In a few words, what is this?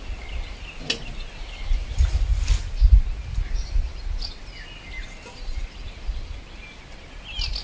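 birds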